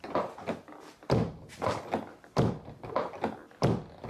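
Abarth 595 door being pushed shut again and again, thudding against its latch without catching. There are three heavy thuds about a second and a quarter apart, with lighter knocks between them. The door will not latch with the newly fitted striker reinforcement tightened down.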